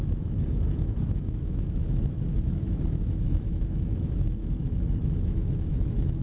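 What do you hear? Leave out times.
TAM jet airliner's engines and airflow, heard from inside the cabin: a steady, unchanging low rumble with a few faint steady tones above it.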